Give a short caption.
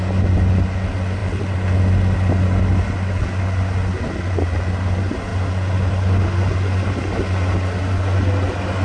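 Komatsu D53P bulldozer's diesel engine running steadily with a low drone while working soil.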